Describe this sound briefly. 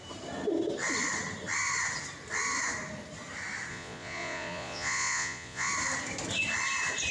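Birds calling around feeding pigeons.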